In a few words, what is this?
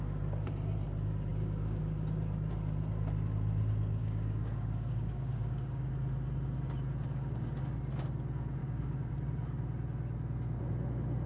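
vehicle horn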